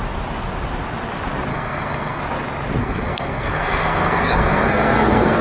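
Road traffic noise, with a vehicle passing closer and growing louder over the last two seconds. A single sharp click comes about three seconds in, and the sound cuts off suddenly near the end.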